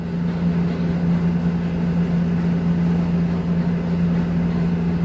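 Steady low mechanical hum under a faint even hiss: room background noise with no other event standing out.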